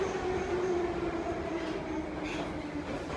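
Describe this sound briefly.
Metro train heard from inside the car.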